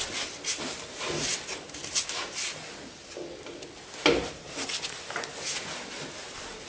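Rubber V-belt rubbing and scraping over the pulley's groove edges as the tensioned pulley is turned slowly by a gloved hand to walk the belt into its groove, with small clicks throughout and one louder dull knock a little past halfway.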